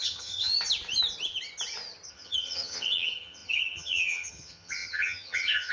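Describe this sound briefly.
A flock of small finch-like aviary birds chirping and twittering, many short high calls overlapping almost without a break, thinning briefly a couple of times.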